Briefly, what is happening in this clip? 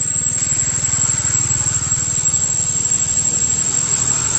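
Steady low engine-like rumble that swells and fades gently, under a constant thin high-pitched whine.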